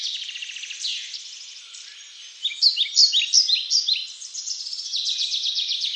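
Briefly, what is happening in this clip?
Birdsong: small birds chirping and trilling rapidly in quick overlapping phrases, high and thin with no low sound underneath.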